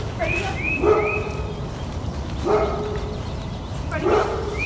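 A dog barking at a steady pace, one bark about every second and a half. Between the barks, two quick runs of three high chirps.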